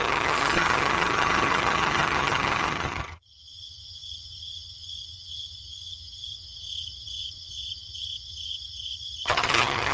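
Tractor engine running, cut off suddenly about three and a half seconds in. A quieter stretch with a faint pulsing high chirring follows for about six seconds, then the engine sound comes back.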